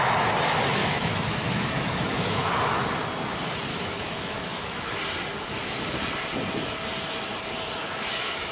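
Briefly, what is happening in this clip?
Jet airliner engines running on the apron.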